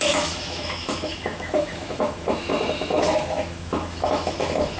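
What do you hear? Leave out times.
A screwdriver tightens the screws on a brass Kohler Niedecken shower valve body, making a run of small, irregular metallic clicks and scrapes.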